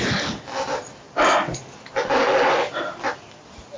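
Heavy breathing: three breathy exhales, each about half a second long and roughly a second apart.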